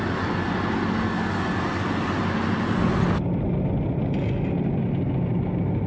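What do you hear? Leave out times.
Self-propelled forage harvester working under load: a steady engine note beneath a dense, even rush of chopped crop being blown out of the spout.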